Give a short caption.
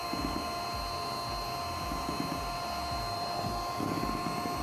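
Scarlett 180-watt electric hand mixer running steadily with a high whine, its twin wire beaters whisking eggs into a froth.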